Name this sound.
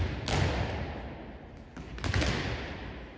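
marching footsteps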